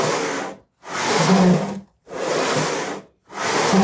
Sound effects > Objects / House appliances
A wooden chair dragged along the ground. You can separate the sounds for a solo movement. * No background noise. * No reverb nor echo. * Clean sound, close range. Recorded with Iphone or Thomann micro t.bone SC 420.